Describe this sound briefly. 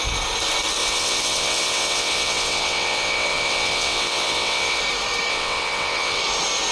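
Cecotec Conga Rockstar 1500 cordless stick vacuum, with its brushless motor on medium power and the motorized floor brush fitted, running while it picks up spilled salt, ground coffee and muesli: a steady high whine over an airy rush.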